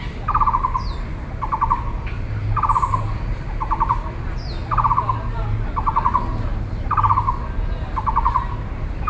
碧湖公園, Taipei City - in the Park
Birdsong, Frogs sound, Aircraft flying through
Taipei City, Taiwan